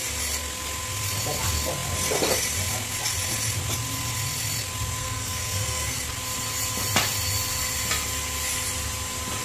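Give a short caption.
Gas welding torch flame hissing steadily as it melts aluminium filler rod onto an aluminium motorcycle cylinder head.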